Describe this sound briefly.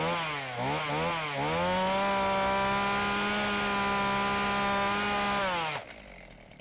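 Husqvarna 40 two-stroke chainsaw revving with its chain running free of the wood.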